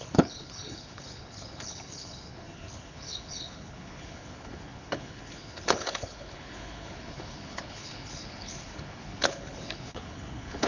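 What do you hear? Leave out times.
A scooter being handled as a box is loaded into it.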